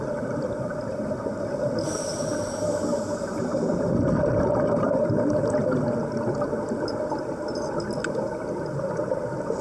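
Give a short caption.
Scuba regulator breathing heard underwater.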